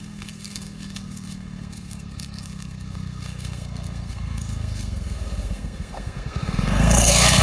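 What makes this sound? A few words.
motorcycle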